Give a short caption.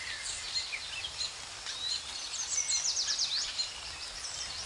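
Forest ambience: several birds singing in quick chirping trills and calls, with a few sharp clicks, over a steady hiss and low rumble.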